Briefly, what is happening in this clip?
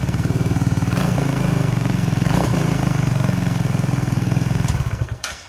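Kawasaki Z125 Pro's 125 cc single-cylinder four-stroke engine starting on the first try through a freshly fitted OVER Racing TT-Formula RS exhaust.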